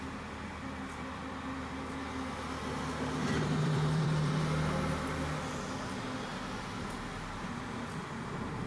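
Steady road traffic noise with a low hum, swelling as a vehicle passes about three and a half seconds in and fading again about two seconds later.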